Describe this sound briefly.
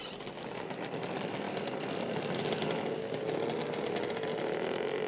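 Brushless electric motors of radio-controlled cars (a Losi Mini SCT and a Hobao Hyper 7) whining, rising and falling in pitch as they speed up and slow down, in several short bursts that cut off abruptly.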